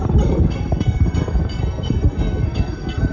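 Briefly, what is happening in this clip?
Wind buffeting the microphone in uneven gusts: a low rumble that swells and drops irregularly.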